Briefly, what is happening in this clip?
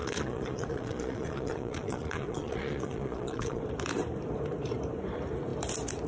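A tabby cat and a husky biting and crunching a romaine lettuce leaf held out by hand: irregular crisp crunches, a few louder than the rest, over a faint steady hum.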